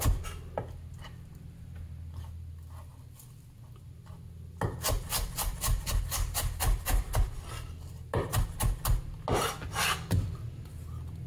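Big vintage Chinese cleaver chopping red onion on a wooden cutting board: a hard chop at the start, then two quick runs of chops about three to four a second, with quiet gaps between.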